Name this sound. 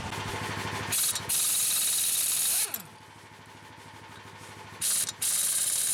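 impact wrench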